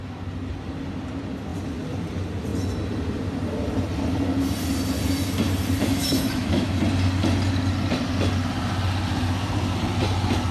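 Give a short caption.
The locomotive-hauled Salon Car Naniwa passenger train passing close by.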